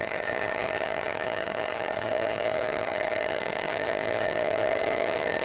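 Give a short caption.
Airliner engines running with a broad, steady rushing noise and a constant high whine held at one pitch.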